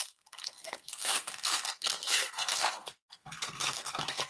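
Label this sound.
foil wrapper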